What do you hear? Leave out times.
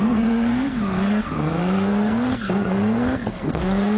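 Turbocharged BMW E36 with an M50 stroker straight-six, driven hard while drifting.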